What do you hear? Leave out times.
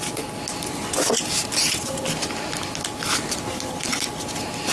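Paper being folded and creased by hand into an origami bird: irregular small crinkles and crackles, with a few sharper ones scattered through.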